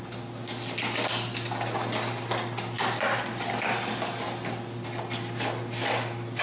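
A cardboard box being handled and its end flap worked open by hand: scattered scrapes, taps and rustles over a steady low hum.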